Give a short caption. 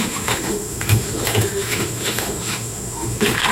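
Metal spoon stirring a thick creamy liquid in a plastic tub: faint, irregular scrapes and light taps of the spoon against the plastic.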